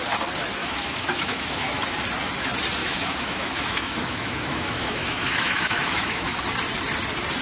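Hot oil sizzling and crackling as battered vegetable strips fry in a continuous conveyor fryer: a steady hiss with small pops, swelling briefly about five and a half seconds in.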